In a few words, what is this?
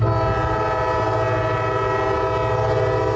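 train horn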